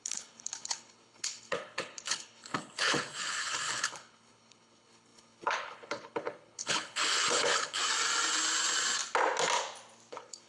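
Cordless drill-driver running twice in short steady bursts, backing out screws, amid sharp clicks and knocks of the bit, screws and hands on the box.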